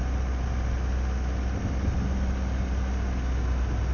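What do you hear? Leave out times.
VW T6 camper van's engine running as the van rolls down a steep descent, with wind rumbling on the microphone.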